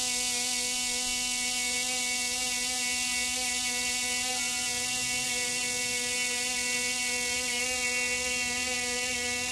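Loud, steady cicada buzz: a constant droning hum with a hissing top, unchanging throughout.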